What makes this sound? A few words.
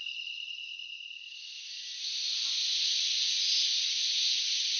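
insects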